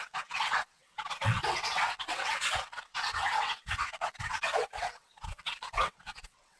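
Quick, irregular panting breaths close to the microphone, with soft low thumps between some of them.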